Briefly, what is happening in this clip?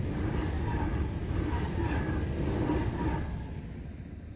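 České dráhy electric passenger train passing.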